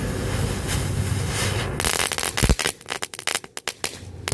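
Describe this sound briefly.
Small ground flash fountain with a crackle effect (a 'Knatterfritze') spraying with a steady hiss.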